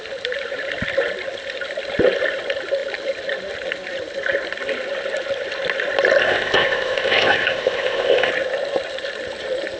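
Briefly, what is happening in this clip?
Muffled underwater sound picked up by a submerged camera: a steady gurgling wash of moving water with scattered sharp clicks and knocks.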